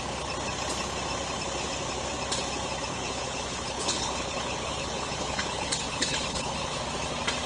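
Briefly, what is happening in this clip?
An engine running steadily, a low, even hum with a few faint clicks scattered through it.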